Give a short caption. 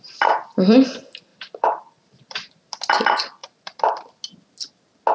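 Lichess move and capture sounds: a quick run of about ten short wooden clacks, one for each piece moved or taken in rapid play.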